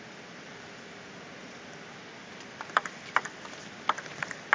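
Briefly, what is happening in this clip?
Table tennis ball clicking.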